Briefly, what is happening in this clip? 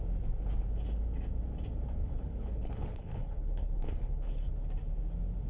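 Inside a moving KMB bus.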